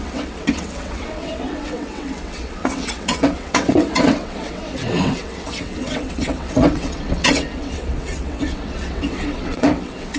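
A steel spoon scraping and clinking against a small kadhai as sugar is stirred into fried onions and spices, with light sizzling underneath. The clinks are irregular, the loudest about four seconds in and again midway.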